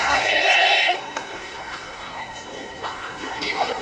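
A loud, high-pitched held shout of about a second, falling away at the end, from a kabaddi player or onlooker. After it comes quieter overlapping chatter of young voices around the court.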